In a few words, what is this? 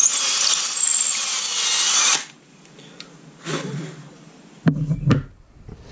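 drill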